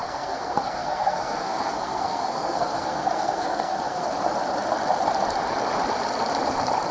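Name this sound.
stream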